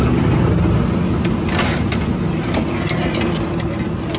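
Puris deep-frying in a large kadhai of hot oil, under a steady low rumble, with a few sharp clinks of a metal slotted spoon against the iron pan.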